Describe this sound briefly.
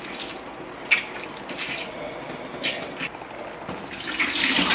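Scattered knocks and clatter of things being handled at a kitchen sink.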